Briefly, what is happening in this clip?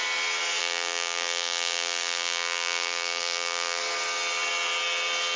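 Strength-brand wide thickness planer running, its cutter head shaving boards fed through it: a steady motor whine under the hiss of cutting.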